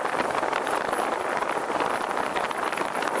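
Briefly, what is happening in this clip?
Steady rushing road and wind noise of a vehicle moving through city streets.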